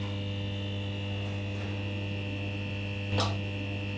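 Steady electrical mains hum with a high buzzing edge, the buzz of a neon sign, with one short crackle about three and a half seconds in.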